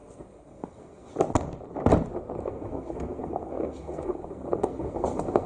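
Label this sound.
LEGO bricks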